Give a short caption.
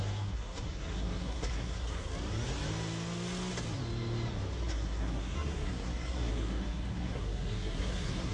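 Side-by-side UTV engine revving up and down as it drives over sand dunes, the pitch rising and falling with the throttle.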